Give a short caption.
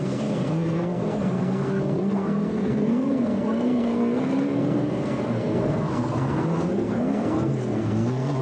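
Several modified racing saloon engines of over 1800 cc revving up and down together on a dirt track, their pitches rising and falling continuously as the cars accelerate and lift through the corners.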